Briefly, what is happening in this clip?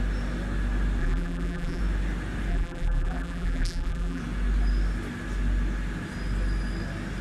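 Madrid Metro Line 5 train heard from inside the car, running through the tunnel and pulling into a station.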